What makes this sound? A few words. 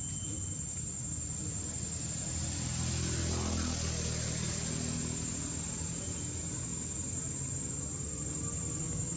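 traffic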